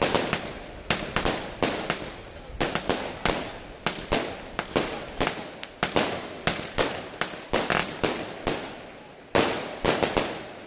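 Pirotecnia El Gato 'Nueva Generation 1' 50-shot, 20 mm consumer fireworks cake firing: a rapid string of sharp bangs, about three a second. The bangs stop near the end as the last shots burst.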